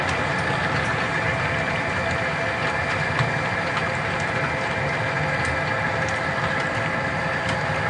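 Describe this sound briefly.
Model freight train rolling past: a steady hum and rumble of the cars' wheels on the track.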